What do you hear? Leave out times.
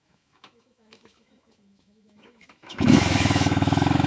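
Old motorcycle engine, running with its air filter removed.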